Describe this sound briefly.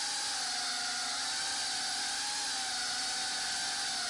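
FPV quadcopter's brushless motors and propellers whining, heard from on board the drone, the pitch wavering gently up and down with the throttle over a steady rush of air.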